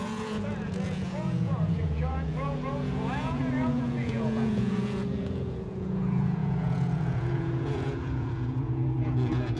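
Pure stock race cars' engines running hard as they pass on the short-track oval, one dropping in pitch as it goes by about two seconds in. Voices can be heard over the engines in the first few seconds.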